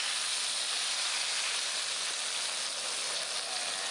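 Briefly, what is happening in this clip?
Breaded walleye fillets sizzling steadily in hot oil in a frying pan.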